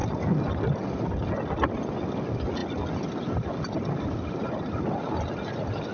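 Motorcycle engine running steadily while riding along at a constant pace, heard from the rider's seat, with one sharp click about one and a half seconds in.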